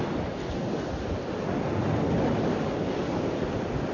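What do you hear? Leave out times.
Wind buffeting the microphone in uneven gusts over the continuous wash of ocean surf.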